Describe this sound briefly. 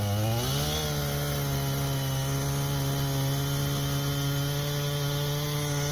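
Gas chainsaw revved a few times.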